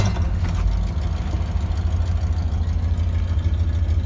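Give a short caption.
A 1972 Chevy K20's 350 small-block V8 with a four-barrel carburetor is started cold.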